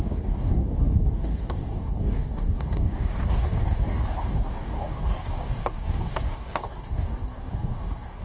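Wind buffeting the microphone, a loud, gusting low rumble, with a few faint clicks in the second half.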